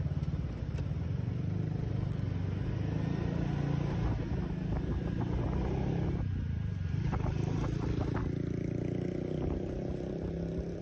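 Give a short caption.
Motor scooter being ridden.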